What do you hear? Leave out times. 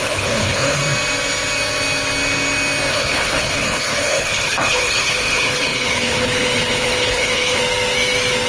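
Flexible-shaft rotary tool running steadily with a whine while its polishing bit, wetted with polishing powder and water, works over a glass paperweight.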